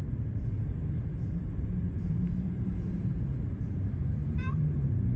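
A vehicle engine running with a steady low rumble that grows slowly louder, and a brief run of rising chirps about four seconds in.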